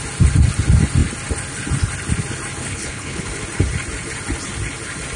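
1993 Jeep Grand Cherokee engine running at idle, with irregular low thumps and rumbles over it, loudest about half a second in and near the end.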